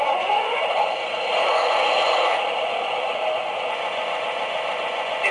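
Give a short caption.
Onboard sound system of an MTH Premier O-gauge CSX 3GS21B genset locomotive model playing a steady diesel idle through its small speaker, with little bass.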